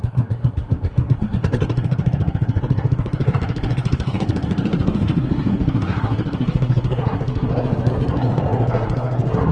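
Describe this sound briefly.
A small motorised outrigger boat's engine, under way.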